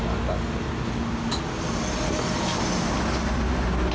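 Steady low rumble of road traffic, with a steady hum that stops about one and a half seconds in. A couple of light clicks of plastic containers being handled.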